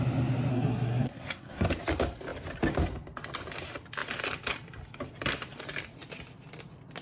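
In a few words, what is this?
plastic packet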